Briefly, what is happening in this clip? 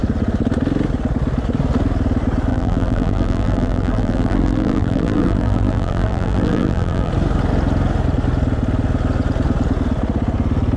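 Dirt bike engine running at low revs with small changes in speed as the bike rolls down a rocky trail, its tyres and chassis working over loose rock.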